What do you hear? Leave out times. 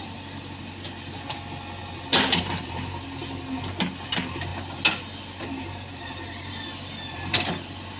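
JCB 3DX backhoe loader's four-cylinder diesel engine running steadily while the backhoe digs and dumps soil. Sharp clanks and clatters of the steel bucket and falling earth and stones come over it.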